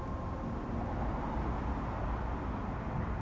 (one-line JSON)
{"title": "Wilsonova, Maribor, Slovenia - corners for one minute", "date": "2012-08-20 19:13:00", "description": "one minute for this corner: Wilsonova 13", "latitude": "46.56", "longitude": "15.66", "altitude": "263", "timezone": "Europe/Ljubljana"}